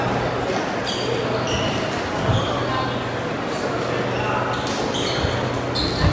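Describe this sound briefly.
Echoing sports-hall ambience: many voices talking and calling at once, with scattered short sharp knocks from play on the courts and a low steady hum underneath.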